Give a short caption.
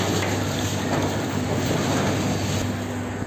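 Sugar cane unloading and conveyor machinery running with a steady low hum.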